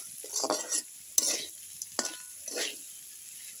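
Metal spatula stirring a bitter gourd and potato fry in a metal pan: about five scraping strokes against the pan over a light sizzle, with one sharp metallic tap a little past two seconds in.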